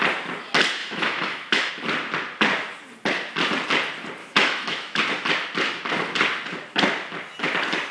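Tap dancing: several dancers' shoes striking a hard floor in a fast rhythm of taps, with a heavier accented beat about once a second.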